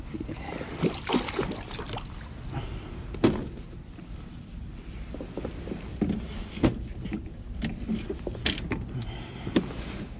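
Handling noises in a plastic kayak: rustling and irregular knocks and clicks as a freshly landed tautog is handled in the angler's lap.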